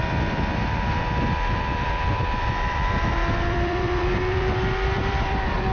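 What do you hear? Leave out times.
Suzuki GSX-R 600 SRAD's inline-four engine running under way, its note climbing and easing off several times.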